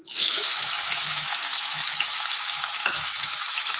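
Chopped tomatoes and curry leaves dropped into hot ghee: a loud sizzle that starts suddenly a fraction of a second in and then goes on steadily, with a few faint knocks.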